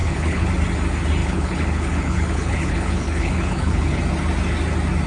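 Steady low mechanical hum of an aquarium air pump and filter running, with a constant hiss of air and water over it.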